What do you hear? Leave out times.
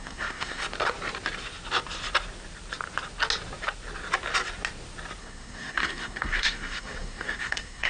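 Thin high-impact polystyrene sheet crinkling and crackling as it is bent back and forth along a scored line to snap out a vacuum-formed porthole.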